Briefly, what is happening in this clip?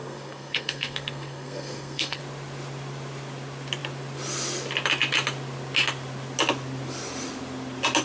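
Keystrokes on a Tandy TRS-80 Model 100's keyboard: sharp key clicks typed in short runs with pauses between, over a faint steady low hum.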